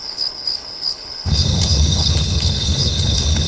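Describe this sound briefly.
Crickets chirping in a steady, fast pulsing trill, the night ambience of an outdoor scene. A low rumble lies underneath.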